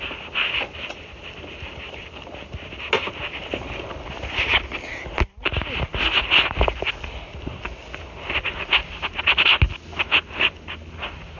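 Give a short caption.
Handling noise from a phone held close and moved around: irregular rustles, scrapes and knocks.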